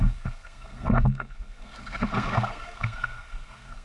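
Seawater sloshing and splashing against a waterproof action camera held at the surface, with irregular knocks and bumps on the housing, the loudest cluster about a second in.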